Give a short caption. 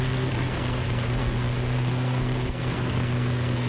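Sport motorcycle engine running under way, heard from the rider's seat with wind rushing past.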